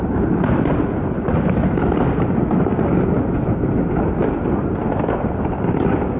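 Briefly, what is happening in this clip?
Aerial fireworks display: many shells bursting in rapid, overlapping bangs with crackling, starting suddenly and running on densely.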